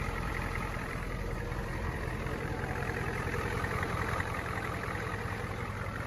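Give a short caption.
Ford 7.3 L IDI V8 diesel idling steadily while warming up after a cold start.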